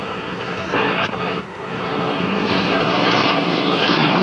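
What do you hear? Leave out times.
Car engine and road noise as a patrol sedan drives along a winding road.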